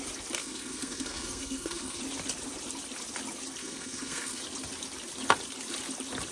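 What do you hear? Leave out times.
Large dong leaves rustling and slapping softly as they are stacked, smoothed and folded on a bamboo slat floor.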